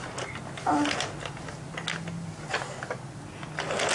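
Scattered light clicks and clacks of wooden toy train cars and track pieces being handled and knocked together on a hard floor, with a short vocal sound from the child about a second in.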